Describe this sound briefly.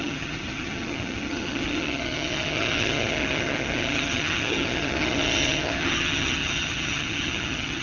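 Dirt bike engine under hard acceleration, its revs climbing and dropping back several times as it runs through the gears. A steady rushing wind noise on the helmet-mounted camera runs underneath.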